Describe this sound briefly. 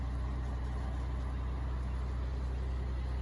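Scania truck's diesel engine running steadily, heard from inside the cab while cruising, with a steady low hum and road noise and no change in engine speed.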